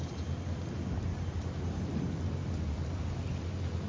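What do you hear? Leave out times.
Steady low rumble of wind on an outdoor microphone, with a faint hiss over it.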